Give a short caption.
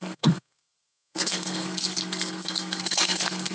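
Foil wrapper of a hockey card pack crinkling and crackling as it is handled and torn open.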